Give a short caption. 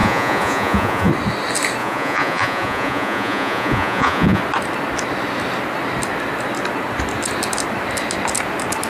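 Wooden-wick candle crackling.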